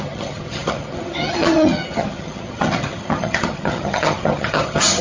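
A single short, wavering high-pitched call about one and a half seconds in, then a string of soft footsteps and light knocks as someone walks past.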